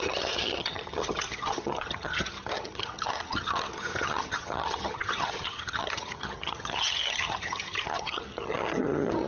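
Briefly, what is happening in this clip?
Close-miked eating of beef bone marrow: wet chewing, lip smacks and sucking at the bone, a dense run of small irregular clicks and smacks.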